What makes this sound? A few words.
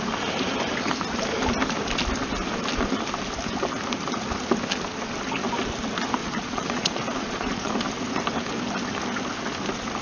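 pouring water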